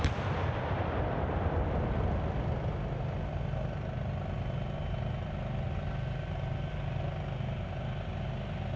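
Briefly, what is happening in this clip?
Self-propelled howitzers firing.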